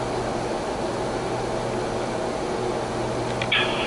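Steady hiss with a low hum in a pause between trunked-radio transmissions on a handheld scanner. Just before the end comes a short burst of narrow, radio-band audio as the next transmission starts.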